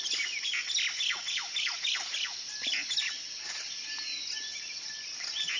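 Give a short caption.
Small songbirds chirping in quick, repeated trills with a few short held whistled notes, over a steady high-pitched insect drone.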